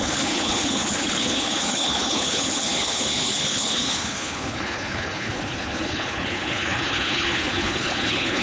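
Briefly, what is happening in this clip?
Boeing 737 twin jet engines running at low taxi thrust, a steady whine over a rumble.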